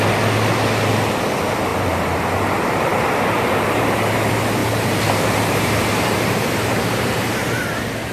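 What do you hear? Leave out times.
Surf breaking and washing up a sandy beach.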